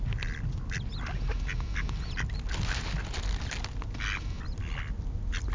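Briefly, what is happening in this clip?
Eurasian coots calling and mallards quacking.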